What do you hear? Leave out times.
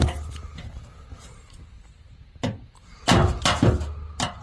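Hand-work noises from tools and metal parts being handled: a run of irregular knocks, clicks and rubbing, broken by several sharp louder bangs.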